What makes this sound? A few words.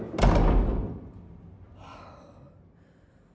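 door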